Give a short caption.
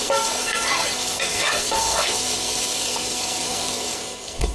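Frying sizzle in a pan, heard in two long stretches of crackling hiss. Between and across them come sharp knocks and taps of kitchen utensils, the loudest sounds.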